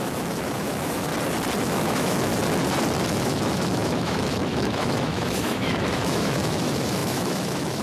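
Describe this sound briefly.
Drift cars' engines and tyres, a steady, dense noise with wind buffeting the microphone.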